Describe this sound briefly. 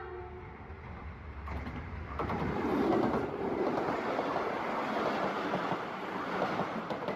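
Diesel locomotive horn sounding a short multi-tone blast as the train approaches.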